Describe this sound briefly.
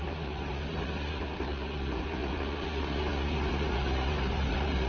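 Diesel engine of a JCB backhoe loader running under load as its front bucket pushes soil.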